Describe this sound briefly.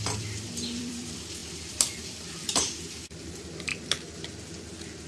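An egg being cracked open by hand over a ceramic bowl: a few sharp cracks and clicks of the shell.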